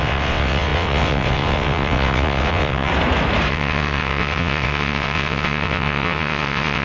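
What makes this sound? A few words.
helicopter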